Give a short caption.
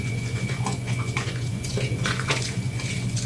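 Soapy hands squeezing and rubbing a bar of recycled soap into lather, faint wet squishing with irregular little crackles of foam, over a steady low hum.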